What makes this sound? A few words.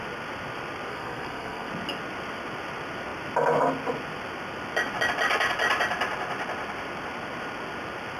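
stirring pot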